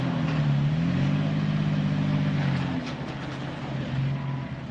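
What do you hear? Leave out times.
Toyota FJ Cruiser's V6 engine crawling over boulders.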